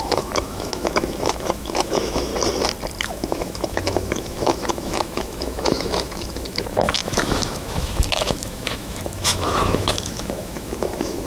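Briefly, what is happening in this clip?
A person biting into and chewing a shawarma at close range: wet smacks and clicks of chewing, irregular throughout.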